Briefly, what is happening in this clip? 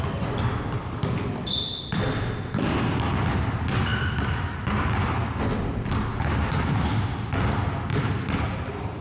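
Basketballs bouncing repeatedly on a gym floor, with brief high squeaks now and then.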